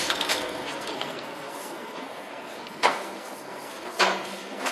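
Short hisses from aerosol spray-paint cans, four bursts: one at the start, then about three seconds in, a little after four seconds and just before the end, over steady background noise.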